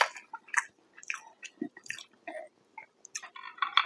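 A man chewing a mouthful of food close to a clip-on microphone: a run of irregular wet smacks and clicks, the loudest a moment after the start.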